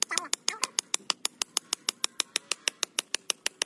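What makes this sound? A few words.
hammer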